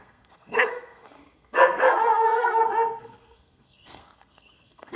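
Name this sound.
dog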